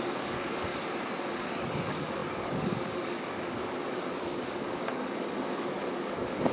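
Boeing 747-8's four GEnx jet engines at taxi power as the airliner rolls past: a steady rush of noise with a faint steady tone in it.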